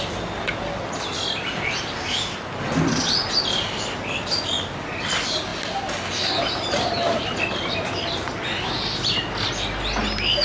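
Small birds chirping and twittering in many short calls, with two sharp clicks, one about half a second in and one about halfway through.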